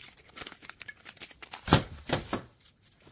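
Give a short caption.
Paper wrapping being torn open and crinkled as a C1 ammunition spanner wrench is unwrapped.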